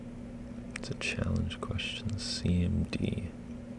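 A person mutters a few half-whispered words under their breath, starting about a second in and lasting a couple of seconds, over a steady low hum.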